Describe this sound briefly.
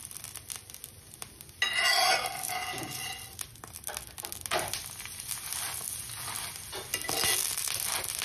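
Oil sizzling and crackling under a thalipeeth on a hot cast-iron tawa, with a flat metal spatula scraping and clicking against the pan.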